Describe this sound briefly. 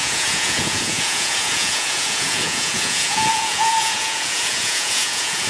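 Steam locomotive No.85 Merlin, a GNR(I) three-cylinder compound 4-4-0, hissing steam steadily while standing at the platform.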